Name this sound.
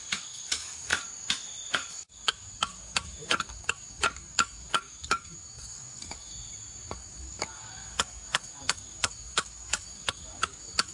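machete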